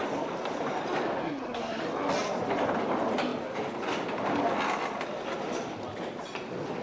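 Steady crowd din in a large hall: many people talking at once and moving about, with scattered clicks and knocks.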